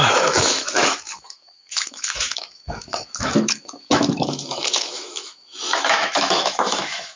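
A man panting and huffing in a run of loud, heavy breaths through an open mouth, with pained groans between them, his mouth burning from a super-hot chili chip.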